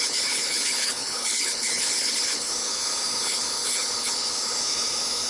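Electric nail drill (e-file) running with a steady high-pitched whine, its bit grinding against the nails in three short gritty bursts during the first four seconds or so.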